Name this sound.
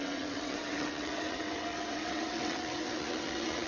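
motorcycle engine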